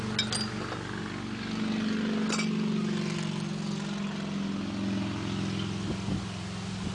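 A steady engine hum from an unseen motor that swells about one and a half seconds in, with a couple of light metal clinks as sheet-metal brackets are handled.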